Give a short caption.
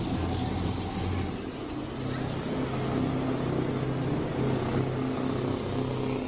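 Open-piped Scania V8 truck engines running loud as trucks drive past one after another.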